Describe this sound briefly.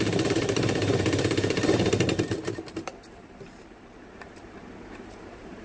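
Sewing machine stitching fabric in two runs.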